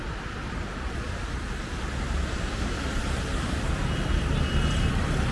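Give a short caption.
Street traffic: motorcycle and car engines running and passing.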